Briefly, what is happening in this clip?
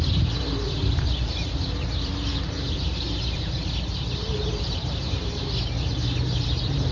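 Many small birds chirping and chattering steadily, over a low rumble of wind on the microphone with a few stronger gusts.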